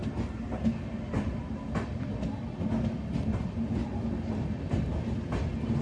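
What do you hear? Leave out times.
Indian Railways LHB passenger coaches rolling slowly past at close range.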